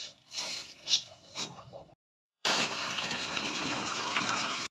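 A few short, rough scraping strokes, then after a brief gap a steady gush of water pouring from a pipe onto a heap of sand and cement, which cuts off suddenly about two seconds later.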